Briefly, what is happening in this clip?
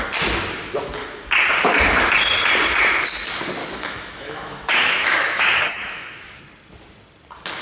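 Table tennis ball clicking off the rackets and table in quick strokes during rallies.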